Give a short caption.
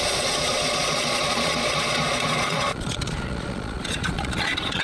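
Bench grinder running with a wire wheel as rusty hardware is held against it and wire-brushed clean.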